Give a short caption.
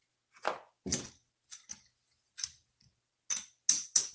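Casino chips clicking against one another as they are picked out of a chip tray and stacked.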